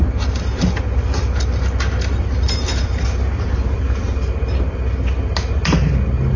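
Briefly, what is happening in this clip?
Light clicks and clinks of feeding dishes as cats eat, over a steady low hum.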